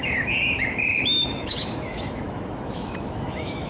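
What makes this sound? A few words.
songbird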